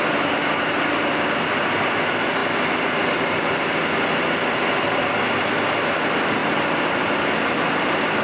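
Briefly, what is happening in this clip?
Yuchai 200 kW (250 kVA) diesel generator set running, a steady, even engine noise that holds at one speed throughout.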